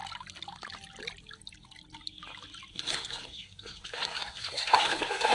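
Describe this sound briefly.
Pond water splashing and sloshing as a big fish thrashes in a cast net and the heavy net is hauled out, with water trickling off it. The splashes come irregularly.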